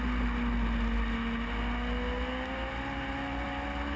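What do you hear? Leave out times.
Onboard sound of a short-track race car's engine at racing speed.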